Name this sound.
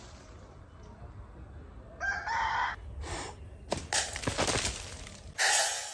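slingshot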